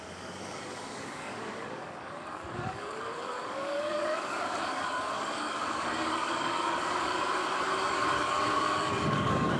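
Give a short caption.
Sur-Ron X electric dirt bike's motor whining and rising slowly in pitch as it accelerates hard toward its stock top speed of about 46 mph, over a growing rush of wind and road noise.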